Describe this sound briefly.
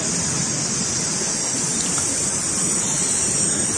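Steady, high-pitched drone of an insect chorus, such as cicadas, in the surrounding forest.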